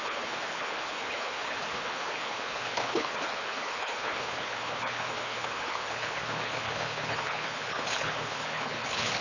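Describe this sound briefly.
Shallow rocky creek running with a steady rush of water. Over it come a few sharp knocks and a short burst of clatter from gold-panning gear being handled.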